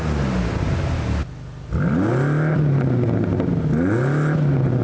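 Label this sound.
car engine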